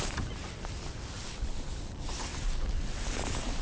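Wind rushing over the microphone, with small waves lapping against a small boat's hull, swelling and easing in gusts.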